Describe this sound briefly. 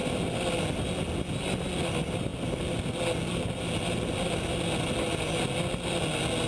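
Close, steady drone of an F450 quadcopter's four electric motors and propellers, heard from the camera on its frame, with air rushing past.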